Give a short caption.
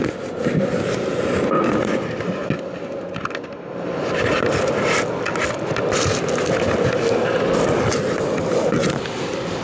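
Phone handling noise: fingers rubbing and knocking on the phone's body right at its microphone, an irregular run of scrapes and sharp clicks.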